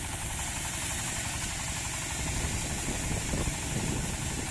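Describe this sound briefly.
Engine of a portable bandsaw sawmill running steadily, with strong high hiss throughout.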